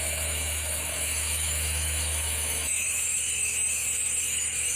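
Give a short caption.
Husqvarna cut-off saw running and cutting into concrete steps, a steady high-pitched mechanical noise with a strong hiss.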